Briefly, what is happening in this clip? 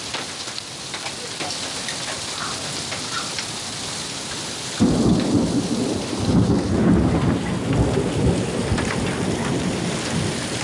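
Heavy rain and hail pelting down in a severe thunderstorm, with scattered small ticks of stones striking.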